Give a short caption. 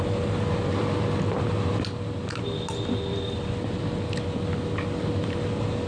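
Metal spoon clicking and scraping against a glass dessert bowl as dessert is scooped out, in scattered sharp ticks over a steady faint hum.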